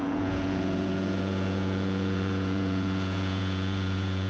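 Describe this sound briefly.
Miniplane Top 80 single-cylinder two-stroke paramotor engine and propeller running steadily in flight.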